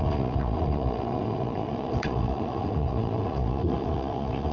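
Steady low background rumble with a few soft low thumps, and one sharp click about two seconds in.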